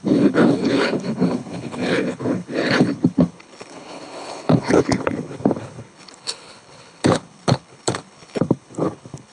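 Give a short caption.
Hard plastic Schleich animal figures handled by hand on a tabletop: scattered clicks and knocks as they are set down and tapped against the surface, with several longer stretches of rustling and scraping handling noise.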